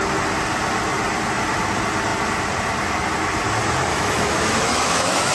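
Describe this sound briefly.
2023 Toyota Tundra's 3.4-litre twin-turbo V6 running under load on a chassis dyno.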